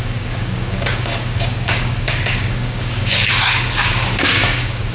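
Handling noise from an iPhone 6 display assembly being worked on a rubber repair mat: faint clicks and scrapes, a louder scrape about three seconds in, and one sharp knock near the end, over a steady low hum.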